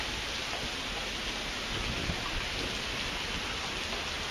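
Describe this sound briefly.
Heavy, wind-driven thunderstorm rain pouring onto pavement and parked cars: a steady, even hiss, with a low rumble of thunder underneath.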